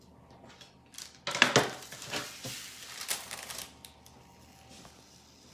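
Paper crinkling and rustling with light knocks as a paper-lined baking tray is handled, loudest from about one and a half to four seconds in.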